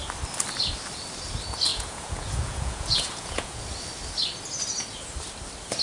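Small birds chirping in short, separate high calls, several every second, over a low rumble with soft thumps.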